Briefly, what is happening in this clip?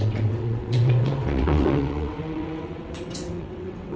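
Scattered knocks and clatter of a chair and tableware as people sit down at a dining table.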